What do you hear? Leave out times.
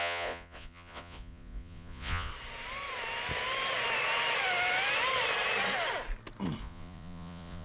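Echo top-handle two-stroke chainsaw cutting dead maple limbs.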